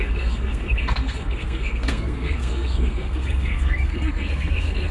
standing in front of a stall which was stacked with books and albums. somewhere between the books was a hidden radio or a small tv.